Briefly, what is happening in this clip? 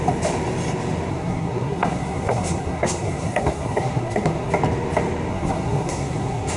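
Knife cutting a tomato on a plastic cutting board.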